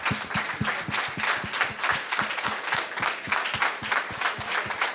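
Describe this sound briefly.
A roomful of people applauding.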